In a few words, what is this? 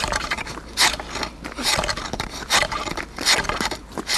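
ice chisel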